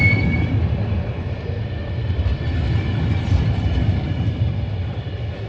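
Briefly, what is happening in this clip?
Electric passenger train, a CFR 060-EA locomotive and its coaches, passing close by.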